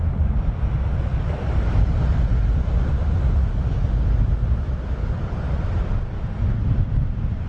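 Wind on the microphone: a continuous, gusting low rumble with a steady rushing hiss over it.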